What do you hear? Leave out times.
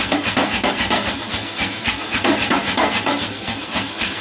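Power hammer striking a hot steel bar with rapid, evenly spaced blows.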